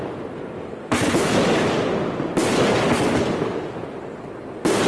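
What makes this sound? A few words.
firework cake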